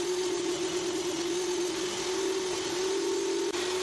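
Hercules sliding miter saw with a 10-inch blade running steadily while making shallow depth-stop cuts into a board: a steady motor hum over an even hiss.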